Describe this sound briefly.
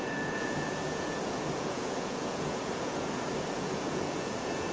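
Steady rushing noise from a video installation's soundtrack, with a faint thin high tone that comes and goes a few times.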